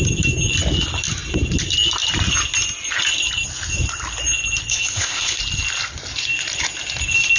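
Wind buffeting the microphone, dying down about a second in, with faint scattered clicks and crackles through the rest.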